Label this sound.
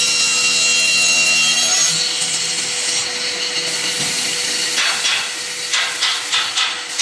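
CNC router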